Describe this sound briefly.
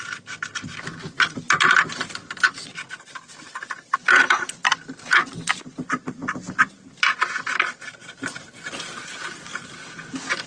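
Clicks, taps and metallic clinks of brass plumbing fittings and tools being handled and fitted, in irregular clusters.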